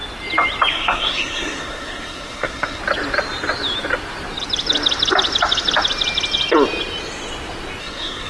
Summer Wetland, Ellen Brown Lake Road. Pictou County, Nova Scotia
Just before sunrise a wetland comes alive with the morning chorus. In the distance a river flows.
World Listening Day
NS, Canada, July 2010